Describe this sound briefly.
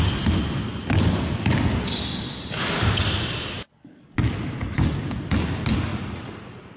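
A basketball being dribbled on a hardwood court, repeated bounces ringing out in a large, echoing empty sports hall.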